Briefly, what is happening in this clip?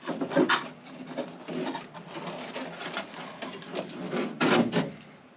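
Thin carbon-fibre panels scraping, rubbing and knocking against each other and the hull as they are handled and fitted into place.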